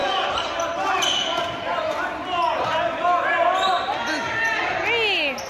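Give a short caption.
Basketball bouncing on a hardwood gym floor amid many voices, players and spectators calling out and chattering, echoing in a large gymnasium.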